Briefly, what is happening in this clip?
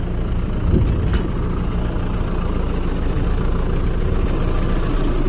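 Tractor diesel engine running steadily, heard from close beside the tractor.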